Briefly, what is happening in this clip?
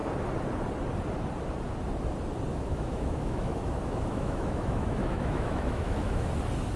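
Heavy ocean swell breaking and churning over dark volcanic rocks and a pebble shore: a loud, continuous rush of surf.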